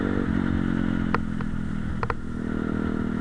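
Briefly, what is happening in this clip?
Motorcycle engine pulling away and accelerating, its pitch climbing and dropping back several times as it shifts up through the gears.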